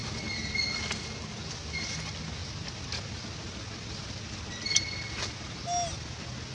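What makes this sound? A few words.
outdoor ambience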